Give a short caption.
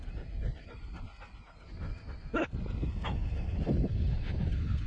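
Wind rumbling over the microphone in gusts as a bicycle rides along a rough gravel track, with a few sharp knocks as the bike jolts over bumps.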